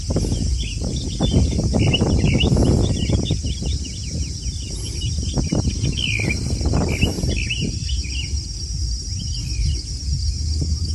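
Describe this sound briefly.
Outdoor ambience of birds chirping in short, repeated calls over a steady high-pitched drone, with an uneven low rumble underneath.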